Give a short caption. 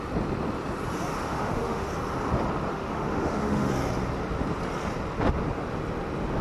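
Motorcycle on the move: engine and road noise with wind rumbling on the microphone.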